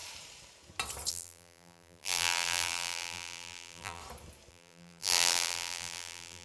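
Hot oil poured onto a pumpkin-leaf salad of chilli and ground roasted peanuts, sizzling in three bursts. Each starts suddenly and dies away over about two seconds.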